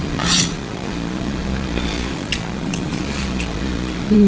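Someone eating from a plate: a spoon scrapes the plate about half a second in, then soft chewing and small cutlery ticks over a steady low hum, with a brief closed-mouth hum of the voice near the end.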